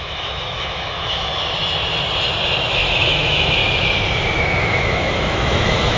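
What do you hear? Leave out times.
Jet airliner passing close by.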